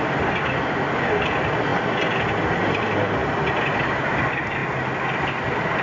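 Steady din of a busy model railway exhibition hall, with a thin, steady high whine over it.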